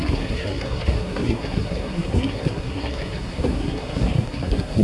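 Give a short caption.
Water rushing and slapping along the hull of a Hobie Adventure Island sailing kayak under way, mixed with wind noise on the microphone.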